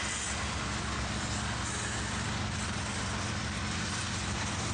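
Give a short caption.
Diesel locomotives of a Canadian Pacific intermodal freight train approaching.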